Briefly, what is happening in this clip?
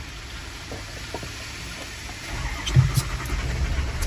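Ford Super Duty pickup's engine being started: a few light clicks at the ignition.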